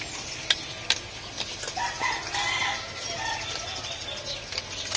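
Near-quiet background with a few faint sharp clicks and, in the middle, several soft short animal calls.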